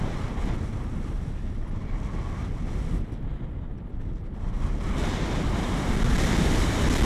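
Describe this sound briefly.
Airflow rushing over the microphone of a camera on a tandem paraglider in flight.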